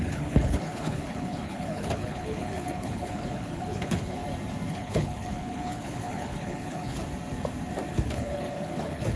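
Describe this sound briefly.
Perforated drum sieve running as detergent powder showers through it: a steady mechanical rumble and rattle with irregular sharp knocks.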